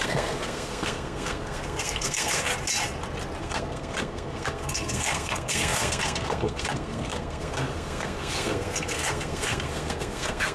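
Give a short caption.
A starved, ravenous sled dog eating from a bowl.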